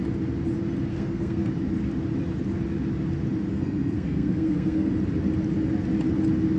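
Cabin noise inside a Boeing 787-9: a steady low rumble from its GE GEnx-1B engines and the moving airframe, with a steady hum, getting a little louder about four and a half seconds in.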